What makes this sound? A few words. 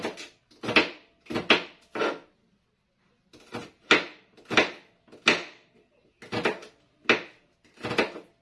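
knife chopping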